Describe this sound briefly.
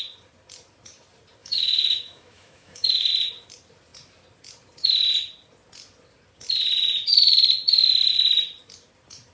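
Female prenjak calling over and over in rapid trilled bursts ('ngetir').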